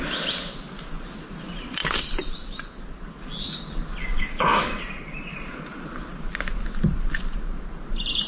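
Birds calling: short high chirps and a quick falling run of notes, with an insect-like high hiss for a second or so later on. A few sharp knocks are mixed in, the loudest about one and a half seconds in.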